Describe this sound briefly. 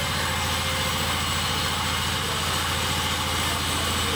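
Sawmill band saw running steadily as its blade rips lengthwise through a log, a loud continuous machine noise with a strong low hum.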